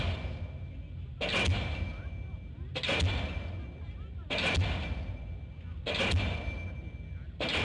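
Diesel pile hammer driving a concrete pile, one heavy blow about every one and a half seconds, each with a brief metallic ring and a decaying tail. The pile has reached hard ground.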